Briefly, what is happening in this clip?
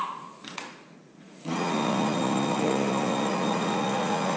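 Escalera electric stair-climbing dolly's motor running as the empty dolly climbs carpeted stairs, in three runs.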